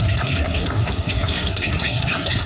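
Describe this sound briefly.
A dense chorus of many short, rapid bird calls overlapping one another.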